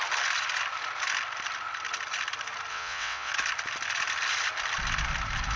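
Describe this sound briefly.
Voices of onlookers over a mid-pitched hiss.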